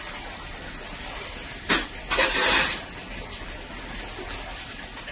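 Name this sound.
knock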